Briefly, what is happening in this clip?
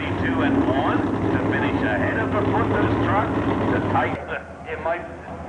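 Modified pulling truck's engine at full throttle.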